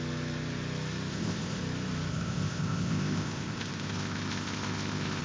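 Small gasoline engine of a walk-behind concrete power trowel running steadily as its blades work a fresh slab. Its note wavers briefly around the middle, then steadies.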